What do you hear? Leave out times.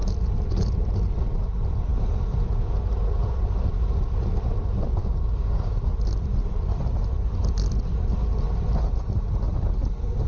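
Steady wind rush and low rumble over a GoPro microphone on a racing bicycle moving at speed, with scattered sharp ticks.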